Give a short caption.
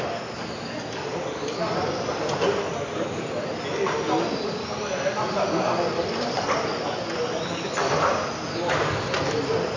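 Electric RC touring cars racing: their motors whine high, rising and falling over and over as the cars accelerate and brake. Background chatter runs underneath, with a few sharp knocks.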